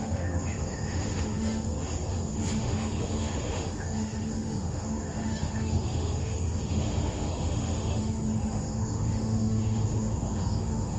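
Steady high-pitched trill of insects, unbroken throughout, over a steady low hum.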